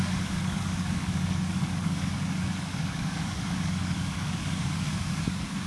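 Rice combine harvester's diesel engine running steadily, a constant low drone.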